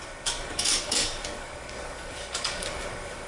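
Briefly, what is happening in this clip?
Scattered light clicks and taps of bolts and nuts being started by hand on the galvanized steel adapter's flange against the blower housing.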